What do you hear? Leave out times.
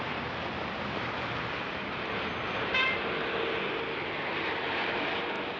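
City bus engine idling at a stop amid steady street traffic noise.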